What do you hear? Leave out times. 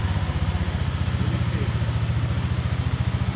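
Small garden tractor engine running steadily as an orange Sears garden tractor is driven slowly.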